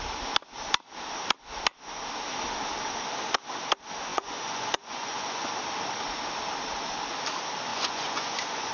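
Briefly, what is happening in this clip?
A rushing stream runs steadily.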